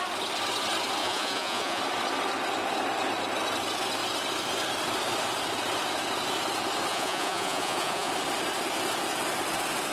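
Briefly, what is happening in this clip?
Class 25 diesel locomotive D7628, with its Sulzer engine, working hard as it hauls its train, heard from an open carriage window behind it, with the train's wheels running on the rails.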